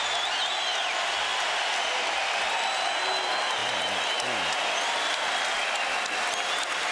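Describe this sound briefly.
Boxing arena crowd applauding and cheering as a round ends: a steady mass of clapping and voices, with scattered shouts rising above it.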